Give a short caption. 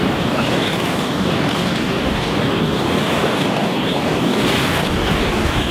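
Steady rushing noise of sea water and wind, with no distinct events.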